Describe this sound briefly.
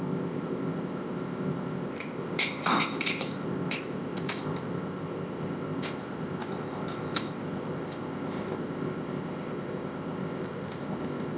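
Metal transfer case parts clicking and clinking as they are handled and slid onto the output shaft during reassembly, in scattered light taps with two sharper knocks, over a steady hum.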